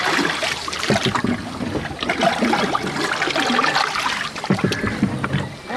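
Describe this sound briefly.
Shikara being paddled: a wooden paddle dips and pulls through the water and water laps and splashes along the wooden hull.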